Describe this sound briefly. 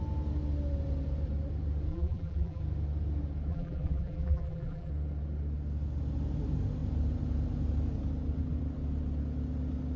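Volvo B7R coach's diesel engine running as the coach drives, heard from inside the passenger cabin as a steady low drone.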